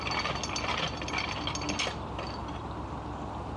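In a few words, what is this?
lock paddle gear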